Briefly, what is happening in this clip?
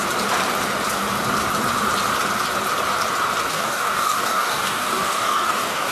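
Steady heavy rain falling on a city street and pavement.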